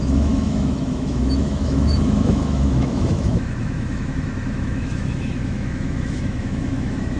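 Low, steady rumble of road traffic and vehicle engines.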